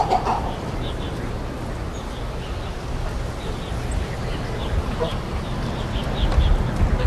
坂里村, Beigan Township - Chicken sounds
Chicken sounds
Zoom H6+Rode NT4
馬祖列島 (Lienchiang), 福建省, Mainland - Taiwan Border, 15 October 2014